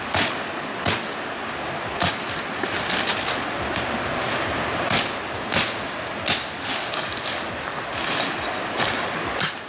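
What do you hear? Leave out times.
Machete chopping through brush.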